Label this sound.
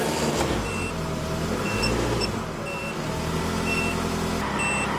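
car engine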